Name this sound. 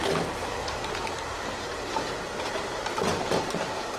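room noise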